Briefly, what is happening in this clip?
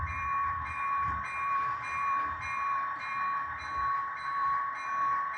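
Model steam locomotive running along the layout track: a steady whine with a regular pulsing beat, easing slightly as the train moves off.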